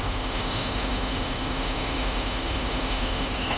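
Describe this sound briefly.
Steady high-pitched drone of an insect chorus, with a faint low hum beneath it and a few faint bird calls.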